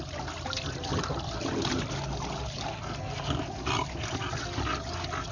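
Water from a garden hose spraying onto a puppy and splashing in a plastic tub of water, with a large dog panting heavily after running.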